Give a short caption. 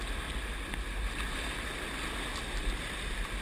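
Rushing whitewater of river rapids, a steady wash of churning water around a sea kayak as it runs through standing waves.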